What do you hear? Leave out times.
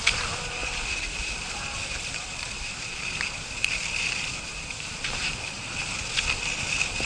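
Skis sliding downhill over snow, a continuous hiss with a few light clicks.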